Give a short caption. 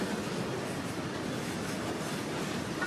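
Open-top BOXN freight wagons rolling past close by: a steady rumble of steel wheels on rail with clicks as the wheels pass over rail joints.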